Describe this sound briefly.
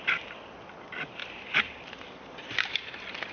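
Hand saw cutting through the trunk of a small dead fir in quick back-and-forth strokes, in several bouts with short pauses between them.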